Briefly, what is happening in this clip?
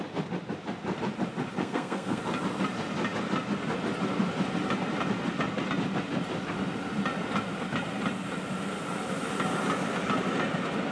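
BR Standard Class 5 4-6-0 steam locomotive 73082 passing with its train: a rapid, steady beat of exhaust and carriage wheels clicking over the rail joints.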